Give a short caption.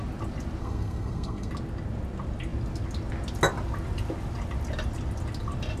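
Laboratory glassware being handled over a steady fume-hood hum: small scattered ticks and clinks.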